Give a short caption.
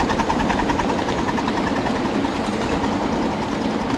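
A 7½-inch gauge live steam locomotive and its riding cars running along the track: a steady run with a fast, even pulse throughout.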